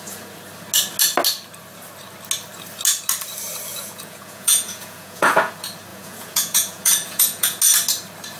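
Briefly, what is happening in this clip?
Metal teaspoon stirring a shampoo and borax mixture in a small glass bowl: irregular sharp clinks of the spoon against the glass, often several in quick succession.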